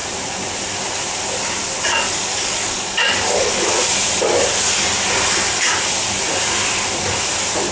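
A cooking utensil knocking and scraping against a metal pot while tomatoes are stirred and sautéed, with a steady frying sizzle underneath; four or five sharp clacks spread through.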